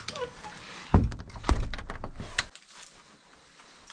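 A wooden cabin door being shut: a short squeak, a few sharp clicks of the latch, and a stretch of thuds and knocking.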